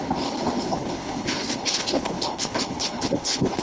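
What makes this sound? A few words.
knife cutting fruit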